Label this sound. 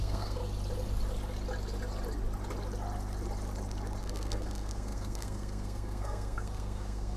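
dripping water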